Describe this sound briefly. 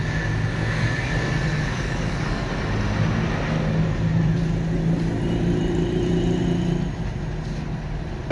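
Steady low engine rumble, like motor traffic or an engine running close by, swelling somewhat in the latter half.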